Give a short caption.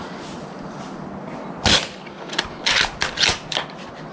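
Spring-powered bolt-action airsoft sniper rifle being worked and fired: a string of sharp mechanical clicks and clacks in irregular clusters from the bolt, with a few louder snaps of shots among them.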